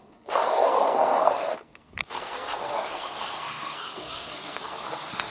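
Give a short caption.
Water spraying from a garden hose nozzle.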